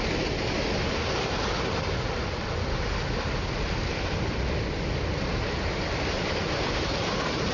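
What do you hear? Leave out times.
Steady rush of turbulent water pouring out below a dam spillway.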